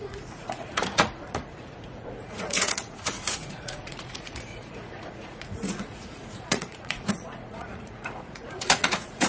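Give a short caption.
Blue shipping tape being peeled off a new Epson EcoTank ET-8550 printer's plastic casing and crumpled into a ball: an irregular run of short rips, crackles and crinkles, with clicks of the printer's lid and panels being handled.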